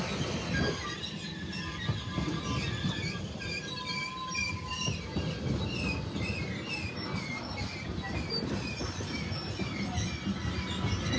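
Freight train tank cars rolling past close by: a steady rumble of steel wheels on rail, with short high-pitched squeals repeating over it.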